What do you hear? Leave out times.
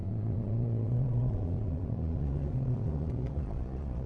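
A car's engine and road noise heard from inside the cabin as it pulls away along the road.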